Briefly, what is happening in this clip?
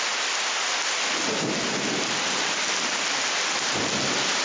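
Heavy rain pouring steadily onto paving, a dense even hiss.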